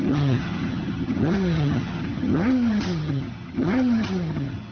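The Kawasaki Z750's inline-four is revved four times from a standstill through a MIVV GP silencer with its dB killer fitted. Each blip rises quickly and falls back, about one a second, with sharp pops and bangs from the exhaust as the revs drop off the throttle.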